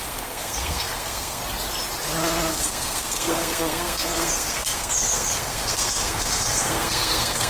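A bumblebee buzzing as it flies around and forages on lupin flowers, its low hum fading in and out several times as it comes and goes.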